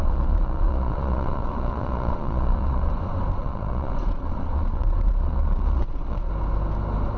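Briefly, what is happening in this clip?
Scania CityWide Euro 6 city bus with a ZF automatic gearbox, heard from inside the passenger cabin while driving: a steady low engine and road rumble, with the engine note rising and falling several times.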